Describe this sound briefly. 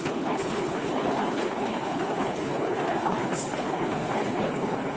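Hovercraft running at speed, a steady hum with a rush of noise.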